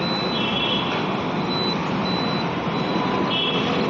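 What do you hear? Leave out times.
Steady street traffic noise.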